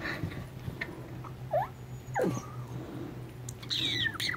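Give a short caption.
Two small dogs play-wrestling, giving short, high-pitched squeaky yips and whines.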